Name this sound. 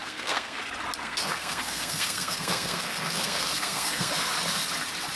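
garden hose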